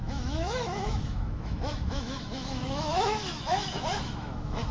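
Modded Novarossi P5-based nitro engine in a radio-controlled car revving hard and dropping back over and over as the car is driven around the track, its high pitch swooping up and down several times.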